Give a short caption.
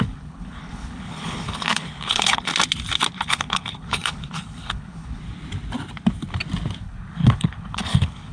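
Handling noise from rummaging in a plastic storage box of food: the hinged plastic lid clicking, packets rustling and items knocking against each other.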